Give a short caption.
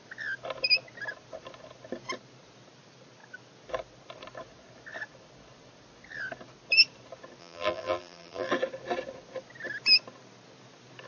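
Rainbow lorikeets feeding on fruit right at the microphone: irregular clusters of clicks and taps from their beaks biting and tearing the fruit, mixed with soft short chirps and a few high thin squeaks.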